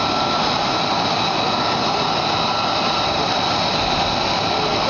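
C-130 Hercules four-engine turboprop on its takeoff roll, engines at full power: a loud, steady propeller-and-turbine drone with high whining tones held over a broad rumble.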